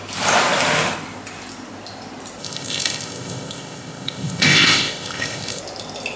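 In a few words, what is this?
pouring water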